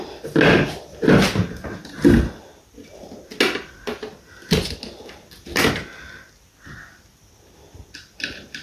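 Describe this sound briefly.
Sharp clicks and knocks of a flat-screen TV's plastic speaker unit and its cables being handled and pressed into place on the metal back chassis.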